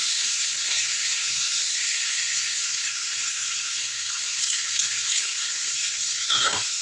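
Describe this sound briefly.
Chicken pieces sizzling as they fry in oil in a nonstick pan.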